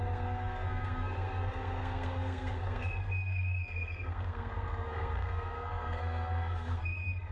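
Mitsubishi Lancer Evolution time attack race car's turbocharged four-cylinder engine under hard acceleration, heard from inside the cabin. The pitch climbs steadily, drops briefly about two and a half and six and a half seconds in with a short high whistle, then climbs again.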